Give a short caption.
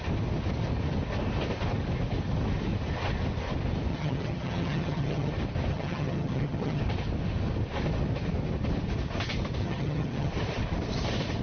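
Karaikal Express passenger train running at speed, heard from beside its coaches: a steady loud rumble of wheels on rail, with rhythmic clickety-clack over the rail joints.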